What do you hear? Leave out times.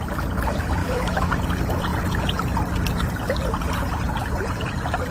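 Small running water trickling and gurgling steadily, with many little splashes over a low, steady rumble.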